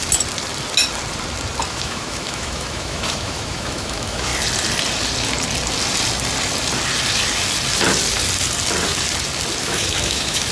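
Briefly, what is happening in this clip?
Marinated chicken pieces sizzling in peanut oil in a hot nonstick wok.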